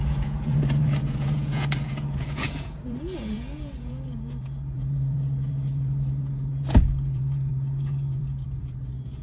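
Steady low hum of a car's engine idling, heard from inside the cabin, with light taps and rustles of plastic forks in foam takeout containers. A short hummed 'mm' comes about three seconds in, and a single sharp click about six and a half seconds in.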